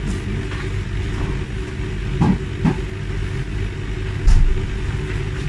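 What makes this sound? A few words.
spatula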